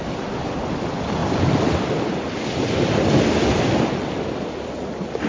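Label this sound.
noise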